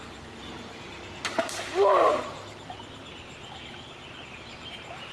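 A lit waterproof firecracker dropping into a creek with a sharp plop about a second in, followed by a brief vocal exclamation, while the firecracker sinks before exploding.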